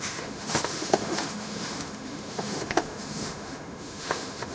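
A handful of faint, irregularly spaced clicks and light taps over quiet room tone.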